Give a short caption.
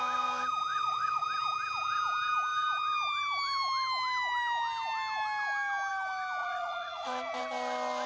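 Several fire engine sirens sounding at once as the trucks pass.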